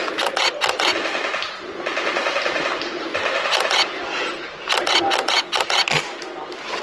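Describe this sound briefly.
Airsoft gunfire in a game.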